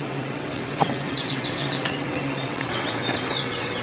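A small songbird singing short phrases of rapid repeated high notes, twice, over a steady low hum. A single sharp click about a second in.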